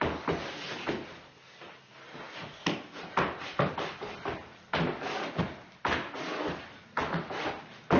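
Shoes stomping and tapping on a hard floor during quick dance footwork, sharp knocks coming in fast irregular runs with a quieter stretch about one and a half seconds in.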